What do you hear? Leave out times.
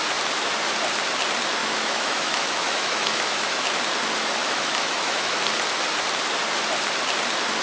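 Heavy rain falling, a steady even hiss with no letup.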